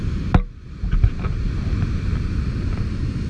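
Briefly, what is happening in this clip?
Steady rushing of wind and water spray on a camera riding a moving boat.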